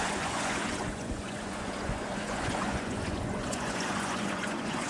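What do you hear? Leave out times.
Shallow lagoon water washing and lapping at a sandy shore, swelling louder a few times, with wind on the microphone and a steady low hum underneath.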